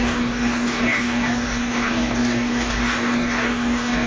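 A steady hum on one constant low tone over an even background noise, with a few brief faint vocal sounds about a second in and near three seconds.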